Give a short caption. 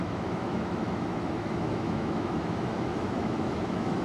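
Diesel locomotive running.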